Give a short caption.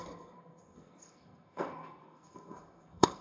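Tennis rally in an echoing indoor hall.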